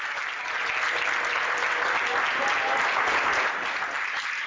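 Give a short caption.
Crowd applauding.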